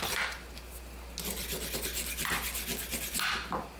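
Vegetable peeler scraping down a raw carrot, several peeling strokes at uneven intervals.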